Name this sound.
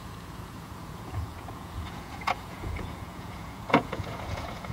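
chewing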